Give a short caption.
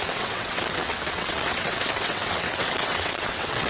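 Heavy rain pouring down in a thunderstorm, a steady downpour with a few sharper drop taps standing out.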